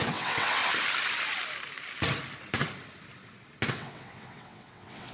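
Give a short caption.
Fireworks display.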